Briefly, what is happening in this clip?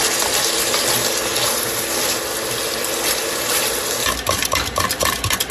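Food sizzling in a frying pan.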